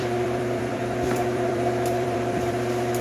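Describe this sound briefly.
Electric fan running with a steady hum. A few light clicks and knocks come from a car door trim panel being handled and pressed onto the door.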